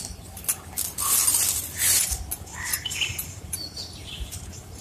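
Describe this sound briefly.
Leaves of a potted chikoo (sapodilla) tree rustling in short bursts as a hand pushes through the branches, with faint bird chirps in between.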